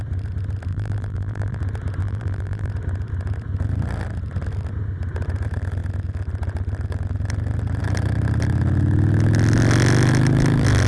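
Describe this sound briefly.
Motorcycle engine running with a steady low rumble at moderate speed.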